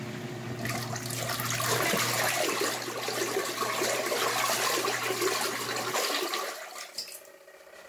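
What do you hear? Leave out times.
Kuppet 8 lb single-tub portable mini washing machine on its wash cycle.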